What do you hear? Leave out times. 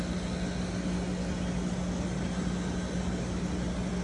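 Steady mechanical hum holding one constant low tone, over a faint even hiss.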